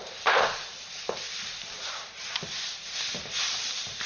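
A sharp knock about half a second in, then soft scuffs and light taps of sneaker footsteps on a wooden plank floor.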